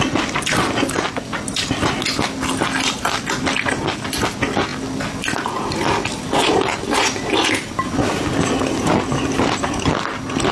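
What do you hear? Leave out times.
Close-miked chewing of crunchy food: a dense run of quick crackling clicks from the mouth, with a steady low hum underneath.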